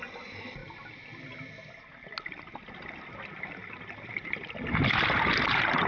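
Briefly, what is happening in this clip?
Scuba diver breathing through a regulator underwater.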